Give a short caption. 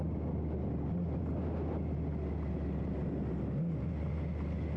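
Triumph Trident 660's inline three-cylinder engine through a Zard full exhaust, running in a steady low drone as the bike slows from highway speed, mixed with wind rushing over the helmet microphone.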